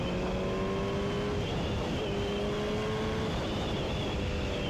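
Sport motorcycle engine running under way, its pitch slowly rising, with heavy wind rush over the microphone.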